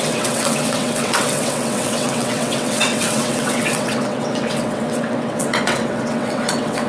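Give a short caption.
Kitchen scissors cutting open spiny sea urchins on a wooden cutting board: irregular snips, clicks and clinks of metal on shell and board.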